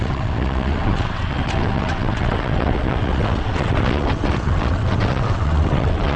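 Strong wind buffeting the microphone of a camera riding on a racing bicycle at speed, with scattered sharp clicks and ticks from the bike throughout, more frequent in the second half.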